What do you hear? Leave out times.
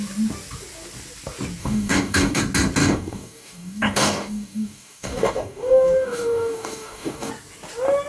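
Fingers scraping and tapping on a stainless steel plate as rice is mixed and eaten by hand, a string of sharp clicks.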